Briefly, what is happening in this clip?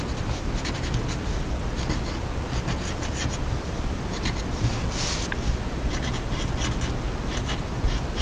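Blending stump rubbing graphite shading on a paper tile to soften it: a run of short, irregular scratchy strokes.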